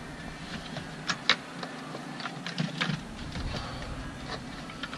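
Scattered plastic clicks, taps and knocks of the fuse panel being handled and pushed back into place under the dashboard of a 2005 Ford F-350, with a few sharper knocks among them.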